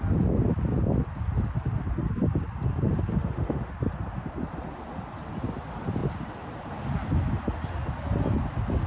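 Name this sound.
wind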